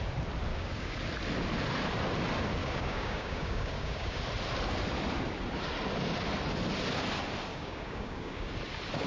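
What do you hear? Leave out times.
Waves breaking and washing up a pebble beach.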